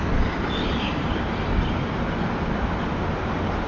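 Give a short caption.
Road traffic running steadily.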